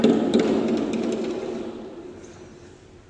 Sound effects > Objects / House appliances
A plastic watering can fell down on the church floor with rebounds. Recorded on Xiaomi MI10 Lite